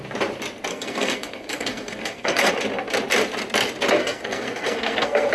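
Table football game in play: rapid, irregular clacking and knocking of the ball and the rods, with a few louder bangs near the middle.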